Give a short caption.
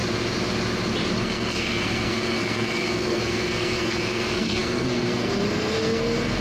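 Volvo B7LA articulated bus heard from inside the passenger saloon while moving: a steady diesel engine hum.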